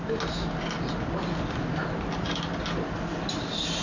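Small metallic clicks and clinks of a steel nut and tools being handled at a car's suspension ball joint stud, while someone tries to run a nut onto its thread, with a steady low hum underneath.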